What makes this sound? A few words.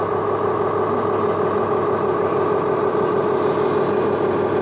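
RC truck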